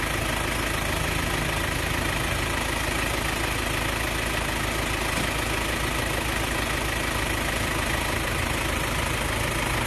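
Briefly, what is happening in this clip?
Off-road 4x4's engine running steadily, with no change in speed.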